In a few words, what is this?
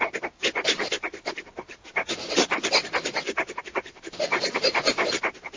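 breathing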